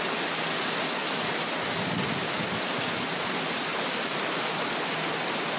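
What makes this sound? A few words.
rain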